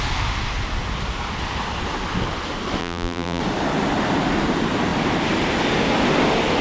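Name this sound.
ocean waves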